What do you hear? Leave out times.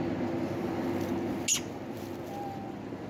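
A car passing along the road.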